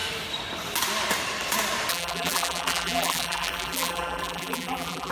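Badminton rackets striking shuttlecocks in a rally drill: sharp hits about one every three-quarters of a second, echoing in a large indoor hall.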